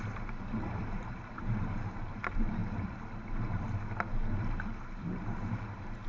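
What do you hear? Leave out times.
Water sloshing and splashing right at a low, waterline camera beside racing canoes being paddled, with wind rumble on the microphone.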